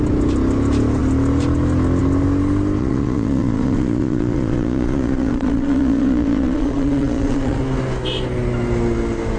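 Bajaj Pulsar 220F's single-cylinder engine running under way, its note rising slowly as the bike picks up speed, then dropping suddenly about six and a half seconds in and falling gently after that.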